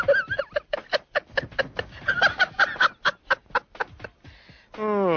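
A man snickering: a rapid run of short, stifled laughs, then a drawn-out falling vocal sound near the end.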